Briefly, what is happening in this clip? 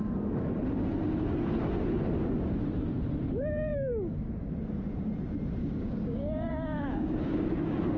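Wind rushing over the microphone and the rumble of a B&M floorless roller coaster train running at speed, steady and loud throughout. Riders yell out several times.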